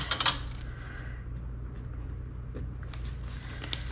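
Laminated cash envelopes in a ring binder being handled and flipped, with a brief rustle and clicks at the start and a couple of faint clicks later, over a steady low hum.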